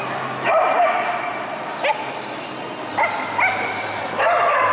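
A dog yelping and whining in high-pitched calls, several short ones and a longer one near the end.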